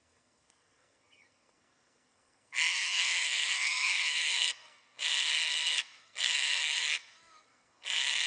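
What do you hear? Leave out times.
Sulphur-crested cockatoo screeching in alarm at an approaching lace monitor.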